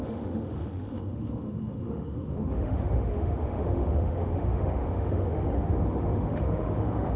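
Skateboard wheels rolling on pavement, a steady low rumble picked up by a camcorder microphone. About three seconds in it changes abruptly to a heavier rumble as the board is pushed along a smooth plaza floor.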